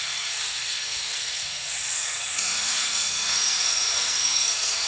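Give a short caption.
Cordless drill running at a steady high whine, spinning a small round brush attachment that scrubs across wooden deck boards to sand off the weathered surface.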